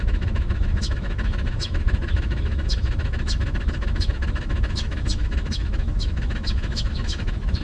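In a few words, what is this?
animal squeaks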